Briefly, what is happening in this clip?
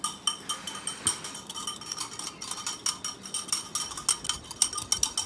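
A metal wire whisk beating rapidly against a ceramic bowl, whipping instant coffee, sugar and hot water by hand into dalgona froth.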